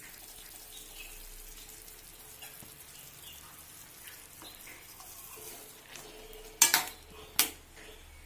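Steel slotted spoon stirring boiled raw banana pieces in a stainless steel pot, scraping and knocking against the pan, with two sharp metal clinks near the end.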